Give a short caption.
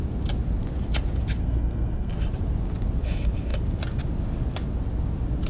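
Small plastic model-kit parts being handled and fitted together: scattered light clicks and ticks of plastic on plastic, a few of them sharper, over a low room hum.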